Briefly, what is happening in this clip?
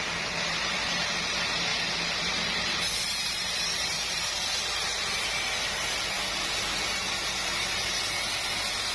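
Vertical band sawmill running and sawing teak logs: a steady motor hum under a constant hiss from the band blade.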